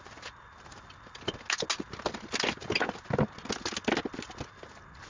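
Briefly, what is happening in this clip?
Wooden pallet blocks and boards knocking and clattering onto a concrete floor as a pallet is broken apart.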